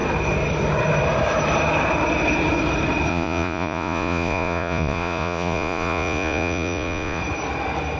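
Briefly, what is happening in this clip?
HAL Light Utility Helicopter flying low past: a steady high turbine whine over the rush of its rotors.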